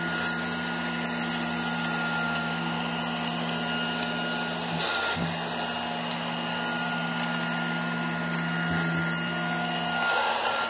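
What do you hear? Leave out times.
Dirt Devil Model 103 hand vacuum switching on and running steadily over a rug, its fan-first motor and revolving brush roll giving a hum with a high whine over it. Light ticks and rattles sound as glitter and shredded paper are sucked in.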